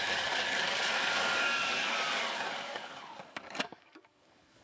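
Food processor motor running with its chopping blade, mincing garlic cloves and pine nuts. It runs steadily for about three seconds, then is switched off and winds down, with a sharp click about three and a half seconds in.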